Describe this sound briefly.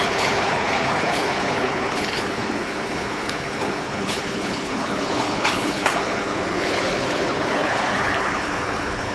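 Steady machinery noise of a factory workshop, with a few light clicks and knocks over it.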